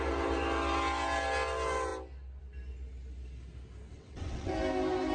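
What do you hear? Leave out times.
Diesel freight locomotive horn sounding a long blast.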